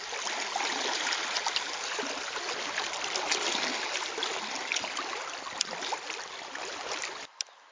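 Shallow river riffle rushing and splashing around an inflatable raft drifting through it. The rushing cuts off abruptly near the end, leaving only faint, much quieter water.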